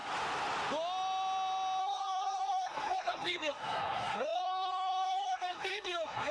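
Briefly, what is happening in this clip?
A football commentator's voice calling a goal.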